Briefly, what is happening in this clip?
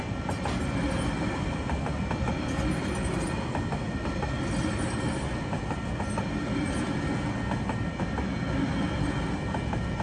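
TasRail freight train rolling past.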